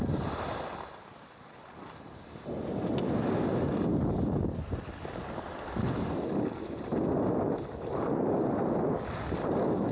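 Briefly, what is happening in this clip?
Wind buffeting an action camera's microphone while skiing downhill.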